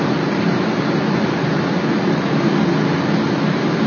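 Steady flight-deck noise of an airliner in flight on its descent to land: an even rumble with a faint steady hum and no distinct events.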